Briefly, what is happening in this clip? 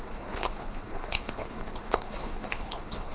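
Close-up chewing of a Krispy Kreme doughnut with a crunchy chocolate crumb topping: soft, moist chewing broken by many sharp, irregular crunches.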